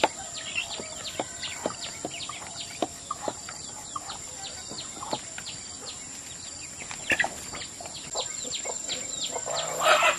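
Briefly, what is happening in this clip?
Farmyard sounds: chickens clucking and chicks peeping in short scattered calls, over a steady high-pitched drone of insects.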